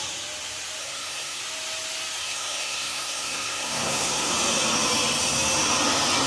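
Angle grinder cutting steel: a steady hissing whine. It is lighter for the first few seconds and grows louder again about four seconds in as the disc bites into the metal.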